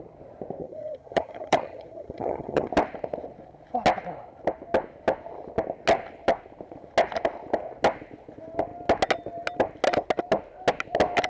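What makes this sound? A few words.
paintball marker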